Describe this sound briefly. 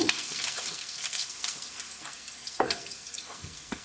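Diced hash brown potatoes sizzling in hot grease in a frying pan.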